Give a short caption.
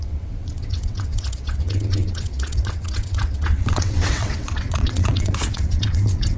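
Cat eating wet food from a tray.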